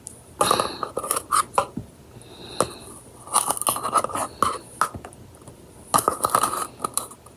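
Scissors scraping kinetic sand out of a small plastic tub: irregular scrapes and clicks of the blades against the container's sides, with the crunch of the sand.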